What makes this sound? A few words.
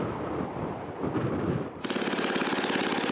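boat engine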